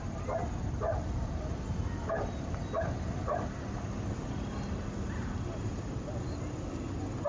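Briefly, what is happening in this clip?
A dog barking in three bouts of three or four barks each.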